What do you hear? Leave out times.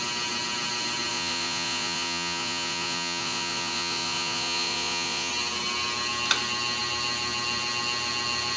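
Steady electrical hum with a buzzy, many-toned sound, unchanging in level.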